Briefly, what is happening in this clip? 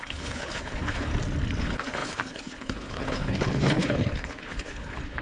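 Mountain bike riding along a dirt singletrack trail: steady tyre and trail noise with frequent clicks and rattles from the bike over the bumps.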